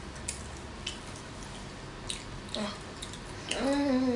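Children chewing and biting into breaded fried mozzarella bites, with a few crisp clicks of biting and chewing. Near the end a child hums a short, wavering "mm".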